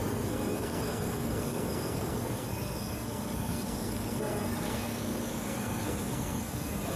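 Steady running noise of a metal plate rolling line's powered roller conveyor carrying a galvanized steel sheet, a mix of rumble and hiss. A short sharp hiss comes near the end.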